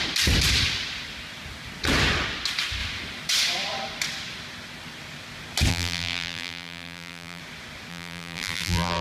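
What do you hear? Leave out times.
Kendo sparring.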